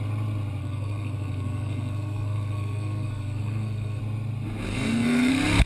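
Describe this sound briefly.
Chevrolet Blazer truck engine revving up and down repeatedly while driving through water and mud, over the rush of spray and wind on the outside-mounted camera.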